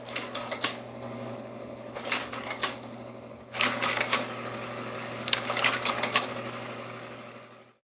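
Kodak Ektagraphic carousel slide projector switched on: its fan motor hums steadily while the slide-change mechanism clacks through four cycles, each a short cluster of clicks, about every one and a half seconds.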